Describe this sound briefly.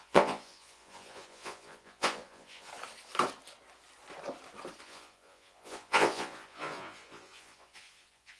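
Cardboard shipping box being opened: a knife slitting the packing tape, with sharp knocks of the box being handled and rustling scrapes as the flaps are pulled open.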